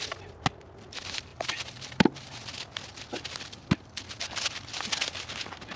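Footsteps crunching and crackling through dry leaves and twigs, with a few sharper knocks, the strongest about one and a half seconds in, as log rounds are handled.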